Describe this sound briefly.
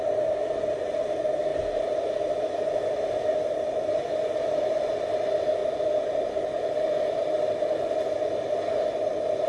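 Handheld gas torch burning with a steady hissing flame.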